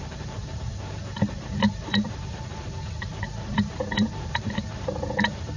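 Newborn monkey suckling at its mother's nipple: a handful of short, sharp wet smacking clicks, two of them louder, starting about one and a half seconds in over a low steady rumble.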